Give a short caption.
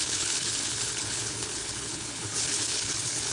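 Wet cubed potatoes sizzling loudly as they hit hot oil in a steel kadhai.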